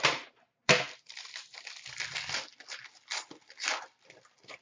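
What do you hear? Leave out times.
Packaging of a 2016-17 Upper Deck Premier hockey card box being torn open: a run of irregular tearing and crinkling of plastic wrap and cardboard, with short pauses between the bursts.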